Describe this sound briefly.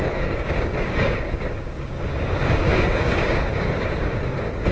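Wind buffeting the microphone: a steady, uneven rush strongest in the low end, with no distinct events.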